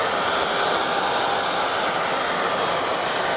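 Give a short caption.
Plunge router running at speed while it is slid across an end-grain cutting board on a flattening sled, taking very shallow skimming passes of about a tenth of a millimetre. Its steady whine sits over the rush of a shop vacuum that switches on automatically with the router.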